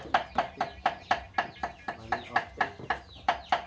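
A chicken clucking in a rapid, even series, about four clucks a second.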